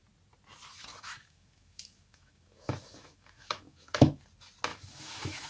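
Pages of a hardcover dot-grid notebook being turned and pressed flat by hand: paper swishing, a few soft thumps and clicks with the loudest about three and a half seconds in, then a hand rubbing across the paper near the end.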